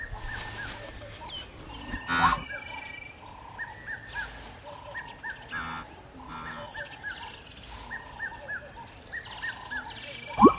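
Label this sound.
wildebeest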